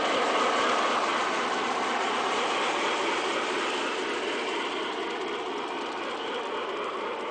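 Aristo-Craft Pacific model steam locomotive and its train running on the garden track: a steady mechanical rattle of wheels and gearing that slowly fades.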